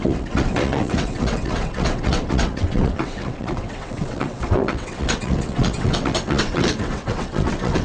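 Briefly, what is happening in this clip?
Handling noise from a handheld camera being moved around.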